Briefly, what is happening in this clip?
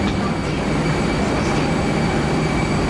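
Parked Airbus A321's auxiliary power unit and air system running at the gate: a steady, loud rumble and hiss with an even high whine over it.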